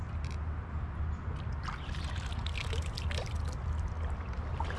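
Shallow creek water trickling and splashing, with scattered small splashes, over a steady low rumble.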